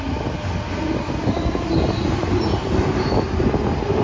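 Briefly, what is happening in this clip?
Subway train noise in an underground station.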